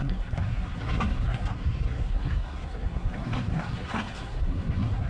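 Wind on the microphone and water slapping against the hull of a drifting fishing boat, with scattered light clicks and taps as a rod, reel and bait rig are handled.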